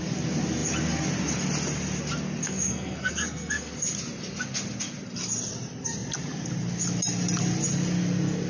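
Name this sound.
rooster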